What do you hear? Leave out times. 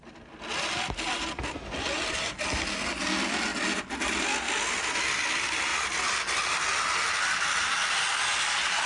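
H0-scale Jouef model of an SNCF 150 X steam locomotive running on DC, its small electric motor whirring steadily and its wheels rolling on the track as it pulls the coaches.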